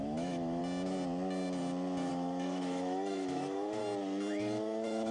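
Yamaha dirt bike engine pulling hard up a steep sand hill, heard up close from the bike: the revs climb in the first moment, then hold high and steady with slight wavering as the throttle is worked.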